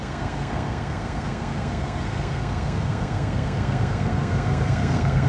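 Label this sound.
train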